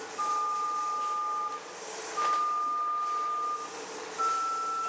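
Mobile phone keypad tones as a number is dialled: a series of long two-note beeps, each held about a second and a half with short gaps between them, at a different pitch from one to the next.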